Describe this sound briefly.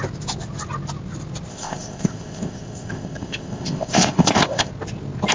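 Hand-tool work on a wooden nest box being fastened in place: faint scratching and small ticks.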